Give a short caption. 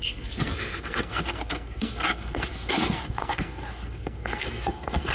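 A cardboard brake-pad box being handled and opened by hand: scattered taps, scrapes and rubs of thin cardboard.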